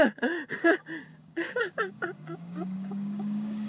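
A person laughing in quick bursts, then the steady hum of a golf cart's motor rising slightly in pitch and holding as the cart moves off.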